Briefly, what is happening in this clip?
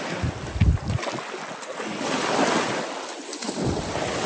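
Small lake waves washing onto a sandy shore, with wind buffeting the microphone in gusts.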